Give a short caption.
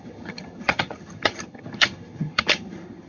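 Realme C12's plastic back cover being pressed onto the phone frame.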